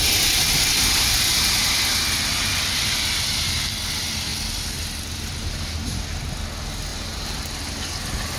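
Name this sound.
truck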